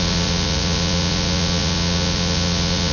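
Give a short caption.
Steady electrical mains hum, a loud buzz with many overtones at an unchanging level, in the audio feed.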